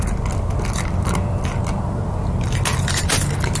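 Scattered light clicks and rattles, bunched near the start and again about three seconds in, over a low steady hum.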